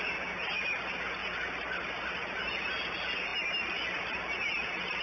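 Steady hiss of rain, with small birds chirping now and then in the background.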